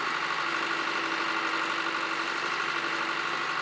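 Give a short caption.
Backhoe loader engine running steadily while the backhoe digs.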